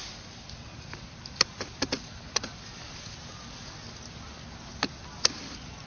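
About nine sharp clicks and snaps over a steady hiss. They come in a cluster about one and a half seconds in and a few more near the end.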